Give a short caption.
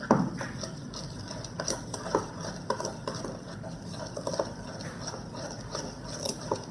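A spoon stirring and scraping in a bowl of slime mixture (glue, borax and kinetic sand), making irregular clinks and scrapes against the bowl.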